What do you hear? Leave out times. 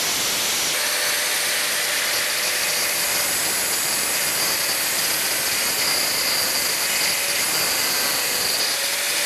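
Angle grinder with a thin cutoff wheel cutting a groove into cast iron: a steady motor whine with a hiss of abrasive cutting, the pitch sagging briefly a few times as the wheel bites. The crack in the cast iron vise body is being opened into a slot so that bronze braze can flow down into it.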